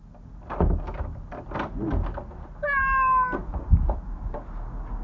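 A house cat meows once, drawn out and falling slightly in pitch, a little past two and a half seconds in, among soft thumps and knocks.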